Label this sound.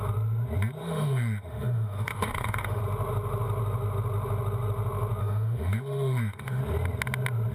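motorcycle engine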